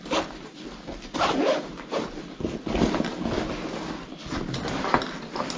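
Zippers on a 5.11 tactical backpack being pulled open, with scratchy nylon rustling as its pockets are handled.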